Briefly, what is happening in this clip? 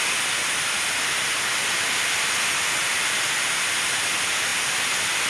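Steady, even hiss of background noise with no other sound, unchanging throughout.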